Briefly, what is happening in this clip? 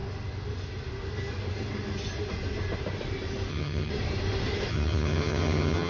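Norfolk Southern coal train's freight cars rolling past close by: a steady rumble with wheels clattering over the rail joints.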